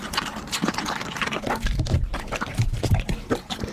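Alaskan Malamute eating raw food close to the microphone: a fast run of wet chewing and smacking clicks, with heavier low thuds about halfway through.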